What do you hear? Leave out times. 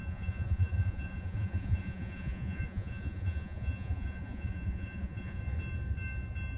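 Loaded covered hopper cars of a limestone train rolling past with a steady low rumble of wheels on rail, while the crossing warning bell rings on without a break.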